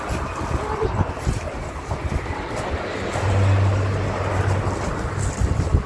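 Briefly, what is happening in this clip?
A motor vehicle's engine running.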